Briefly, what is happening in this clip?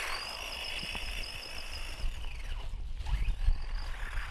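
Kyosho Lazer Alpha electric RC buggy's motor and gear drivetrain whining, the pitch rising and falling with the throttle and cutting out briefly several times, over a low rumble. It is very noisy: the owner traces the worsening noise off-road to a loose pin and a gearbox pulling apart.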